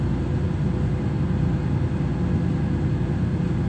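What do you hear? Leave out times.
Steady low rumble of a moored tanker's running machinery, with a faint, even hum of several fixed tones above it and no change throughout.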